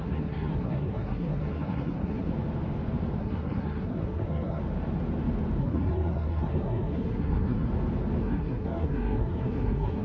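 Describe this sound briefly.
Steady road noise inside a moving car's cabin.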